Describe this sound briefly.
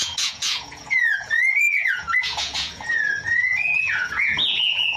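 Female white-rumped shama calling.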